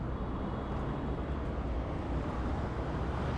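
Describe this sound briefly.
Steady street traffic noise with a deep rumble.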